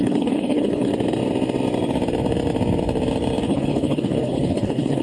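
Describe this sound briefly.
Dirt bike engine running as it is ridden.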